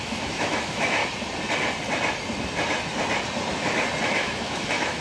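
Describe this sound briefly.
Kamakhya–LTT Superfast Express passing close by at speed: a loud, steady rumble of coach wheels on the rails with rapid clickety-clack over the rail joints.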